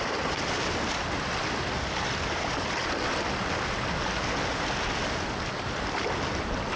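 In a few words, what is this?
waves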